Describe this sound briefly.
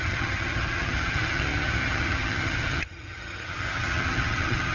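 Go-kart engine running hard on track, its pitch drifting up and down through the corners, over heavy wind rumble on the onboard microphone.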